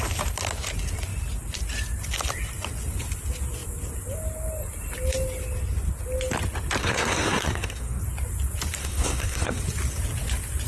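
Leaves and wild grapevines rustling and crackling as grape clusters are handled and picked, with scattered small snaps and a longer rustle about seven seconds in.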